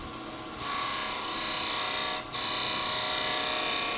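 A wood lathe running, with a small turning tool cutting into the spinning wooden finial. A steady hiss of the cut starts about a second in and breaks off briefly halfway. It is a light finishing cut taking the spindle down to its final thickness.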